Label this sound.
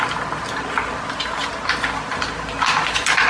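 plastic parts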